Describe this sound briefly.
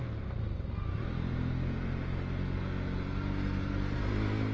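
Motorcycle engine running under way, heard from the rider's seat over wind noise.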